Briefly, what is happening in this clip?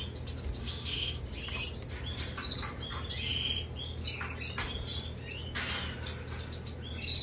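Domestic canaries chirping with many short high calls throughout, over a steady low hum.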